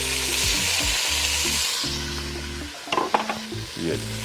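Raw chicken pieces sizzling steadily as they fry in hot oil over high heat.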